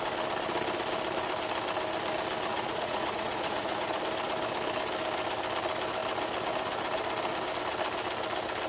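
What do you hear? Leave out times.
Late-1980s Brother ZLB911 household zigzag sewing machine running steadily at speed, sewing zigzag embroidery stitches into cloth.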